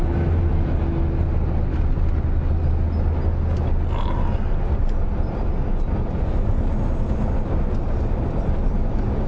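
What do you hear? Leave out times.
Cab interior of a MAN truck on the move: the diesel engine drones steadily under continuous road and tyre noise.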